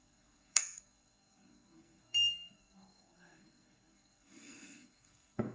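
Handheld infrared thermometer: a sharp click about a second in, then one short high beep as it takes a reading. A dull knock from handling the unit comes near the end.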